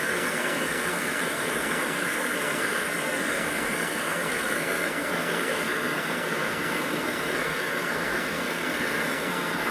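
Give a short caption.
Handheld gas torch burning with a steady hissing flame while brazing a brass stove fuel tank with filler rod.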